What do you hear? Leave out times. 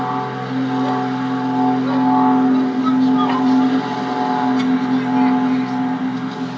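Light propeller aircraft's piston engine idling steadily.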